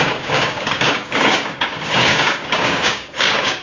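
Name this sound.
shopping bag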